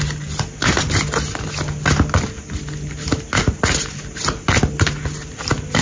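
Tarot cards being handled and shuffled: faint, irregular clicks and rustles of card stock.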